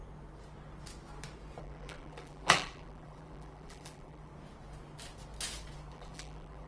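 A filament spool being handled and fitted onto the top of a delta 3D printer: scattered light plastic clicks and knocks, with one sharp knock about a third of the way in and another strong one a little past halfway. A faint steady hum runs underneath.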